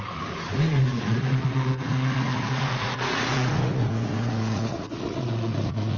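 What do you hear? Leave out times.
Škoda Fabia S2000 rally car's engine at high revs on a test stage, rising in pitch and dropping back at gear changes as the car approaches and passes.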